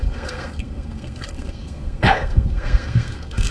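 A taped crab-hook pole and an arm probing a mud crab burrow, with scattered scraping and squelching in wet mud over a steady low rumble of the body-mounted camera rubbing and shifting.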